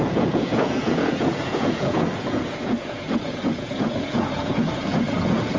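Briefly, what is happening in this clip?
A small 0-4-0 tank steam locomotive working with a train of wagons, with a dense, steady clatter of wheels and couplings and some steam hiss.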